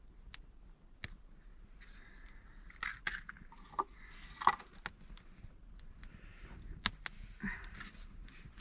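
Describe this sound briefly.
Dry leaves and twigs crunching and crackling as a small open fire is kindled, with irregular snaps and handling noise.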